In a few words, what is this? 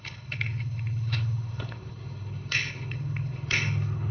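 handling noise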